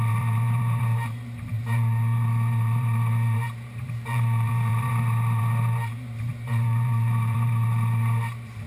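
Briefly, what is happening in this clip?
Tormach 1100M CNC mill cutting a part.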